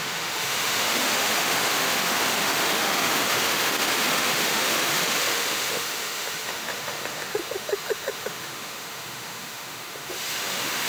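Small sea waves washing onto a beach: the surf swells up over a few seconds, falls away, and a second wave comes in near the end. About seven and a half seconds in, a short run of about six quick repeated notes rises over the surf.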